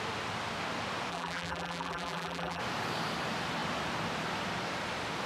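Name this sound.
human voice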